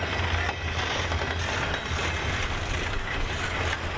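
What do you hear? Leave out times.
Double-stack intermodal well cars of a long freight train rolling past: a steady rumble of steel wheels on the rails with dense rapid clicking.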